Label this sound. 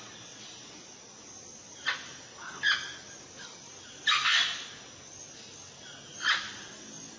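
parrot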